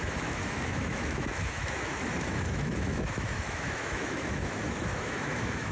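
Heavy rain falling steadily, a constant hiss, with a low rumble underneath that swells and fades.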